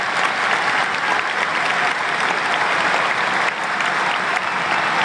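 Large arena crowd applauding steadily, a dense patter of many hands clapping.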